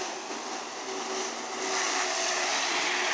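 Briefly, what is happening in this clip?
Galotrax 300 tracked forestry mulcher running hard as it grinds brush.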